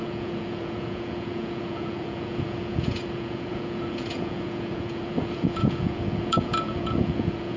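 Steady mechanical hum with one constant droning tone, broken by a few irregular knocks and clicks around five and a half to seven seconds in.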